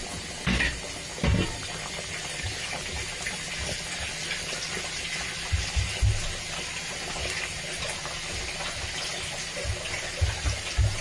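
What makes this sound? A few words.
simmering pot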